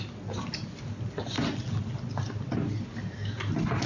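A person chewing and eating close to the microphone, with scattered small clicks and taps.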